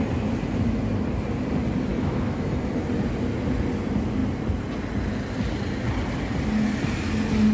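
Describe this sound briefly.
Steady city road traffic: a continuous rumble of passing cars and other vehicles.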